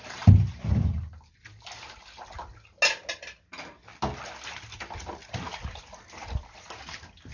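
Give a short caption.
Water splashing.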